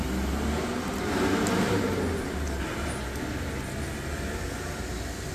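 Road traffic rumbling steadily, with a vehicle passing close by that swells to a peak about one and a half seconds in and then fades.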